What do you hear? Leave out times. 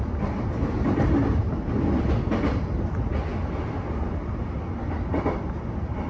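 Running noise inside a JR East E233-2000 series electric commuter train: a steady rumble of wheels on rail, with irregular clacks as the wheels cross rail joints and points.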